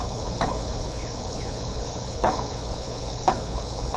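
Steady chorus of insects, likely crickets, with a few short, sharp clicks scattered through it.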